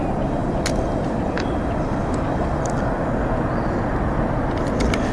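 Steady low rumble of outdoor background noise, with a few faint light clicks; no shot is fired.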